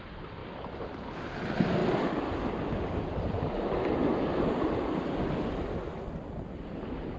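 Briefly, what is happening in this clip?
Ocean surf washing onto the beach, with wind buffeting the microphone.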